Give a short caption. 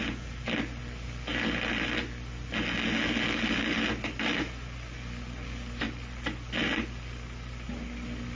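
Steady hiss and low mains hum with irregular short bursts of crackle and clicks: the noisy soundtrack of degraded analogue video tape.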